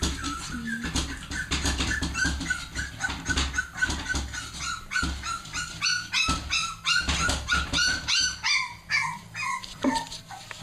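Young Cavalier King Charles Spaniel puppies whimpering: a rapid string of short, high cries that turns into quicker, shriller yips near the end. Low thumps from handling run underneath.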